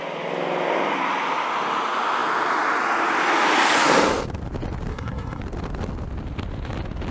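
Ford Mustang GT's 5.0-litre V8 exhaust as the car drives toward and past, its note rising and loudest as it goes by about three and a half seconds in. Then, abruptly, the V8 is heard close beside the moving car as a low exhaust rumble with wind on the microphone.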